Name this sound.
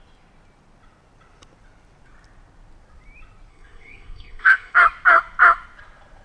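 turkey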